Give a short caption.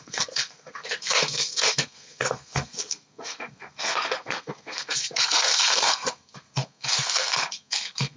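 Clear plastic shrink-wrap and Upper Deck hockey card packs being torn open and handled, giving irregular crinkling and rustling with small clicks.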